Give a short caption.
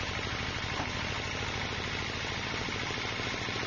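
Homemade band sawmill running, its vertical blade sawing steadily through a large wadang log.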